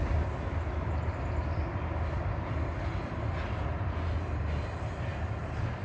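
Double-stack container freight train rolling past, its cars making a steady, low, even noise on the rails.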